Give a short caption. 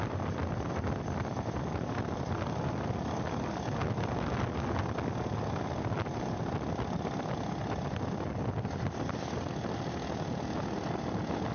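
Wind rushing over the microphone on a moving motorcycle, with the engine running steadily underneath.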